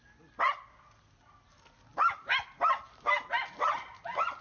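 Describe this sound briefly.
Dog barking.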